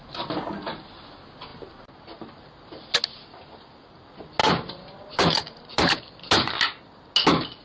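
A hammer striking the Ring video doorbell at close range. A faint tap about three seconds in, then about seven hard, sharp blows in quick succession over the last three seconds.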